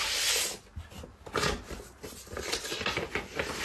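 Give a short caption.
Paper inner sleeve and cardboard record jacket rustling and sliding as a vinyl LP is pulled out, with a series of short scrapes and ticks as the disc slides against the paper.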